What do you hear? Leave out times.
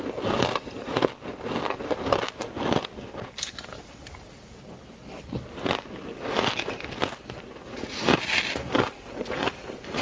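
Frozen ice being bitten and chewed: a run of sharp, irregular crunches.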